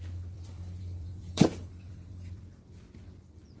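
A single sharp thump about one and a half seconds in, over a steady low hum.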